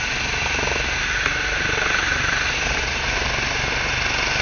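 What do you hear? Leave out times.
Air ambulance helicopter on the ground with its engines running: a steady whine over a low hum that holds level throughout.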